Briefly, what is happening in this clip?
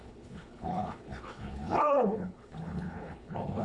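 Dogs, among them a husky-type dog, growling and barking in rough play, with short yips in between.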